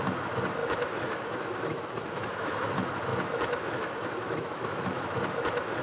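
Model railway train running along the track: a steady running noise with irregular sharp clicks of the wheels over the rail joints.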